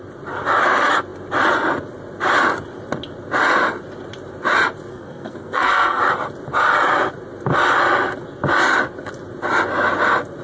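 Batter being stirred by hand in a bowl, a utensil scraping and swishing through the thick flour-and-milk mix. It comes as about eleven rasping strokes, roughly one a second.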